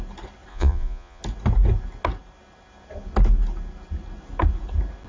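Keystrokes on a computer keyboard: about a dozen irregular clicks, each with a dull thud, in short runs with a brief pause about halfway through.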